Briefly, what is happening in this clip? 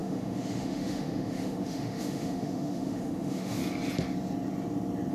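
Steady low hum made of several tones.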